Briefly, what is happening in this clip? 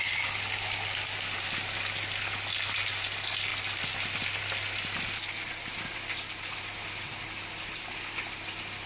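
Eggs frying in oil in a pan.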